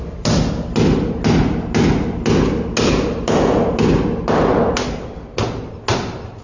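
Hammer blows fixing PVC electrical conduit pipe to a plastered wall: a steady series of about fourteen sharp strikes, two a second, each with a short ring.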